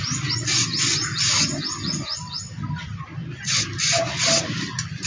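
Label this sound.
spray can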